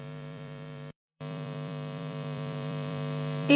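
Steady electrical hum with many evenly spaced overtones. It cuts out completely for a moment a little after a second in, then comes back.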